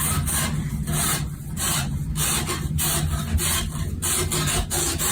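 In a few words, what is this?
sandpaper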